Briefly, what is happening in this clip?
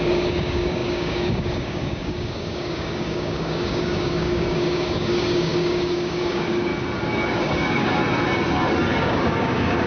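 Jet airliner engine noise.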